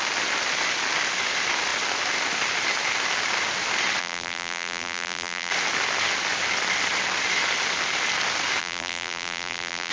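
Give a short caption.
Heavy rain falling on the open surface of a lake.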